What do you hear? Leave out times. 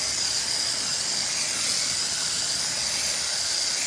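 Hose-end foam gun spraying coil cleaner into a dirty evaporator coil.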